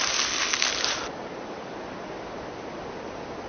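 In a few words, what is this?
rustling leaves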